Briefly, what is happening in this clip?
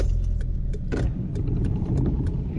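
Inside a car in the rain.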